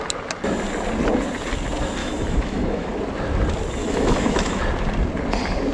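Wind buffeting the microphone over the tyre noise of an Ibis Ripley mountain bike rolling down rocky singletrack, with a few sharp clicks as it rattles over stones.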